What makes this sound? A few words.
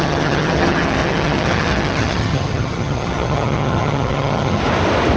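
surf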